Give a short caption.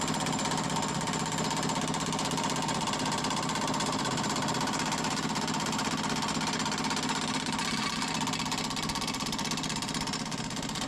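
Power hammer running continuously, its ram beating sheet metal in a fast, even hammering over a steady motor hum.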